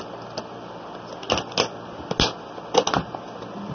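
Rubber bands being stretched and wrapped around a plastic water bottle's cap: about half a dozen sharp clicks and taps of the bands and plastic, the loudest a little past the middle.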